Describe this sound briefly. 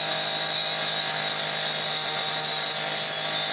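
Husqvarna gas-powered cut-off saw's two-stroke engine revving to full throttle as its rescue blade cuts through a metal door frame.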